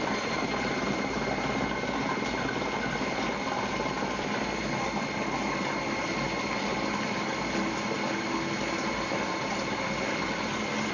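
Braun Multiquick 5 food processor switching on abruptly and running steadily with a high whine. It is blending pumpkin pie filling and sour cream into a smooth cream.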